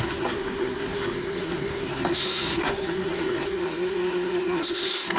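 Two short hisses of steam from a tailor's hose-fed steam iron, about two and a half seconds apart, over a steady low hum.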